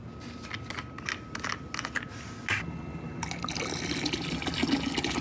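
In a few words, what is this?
pouring liquid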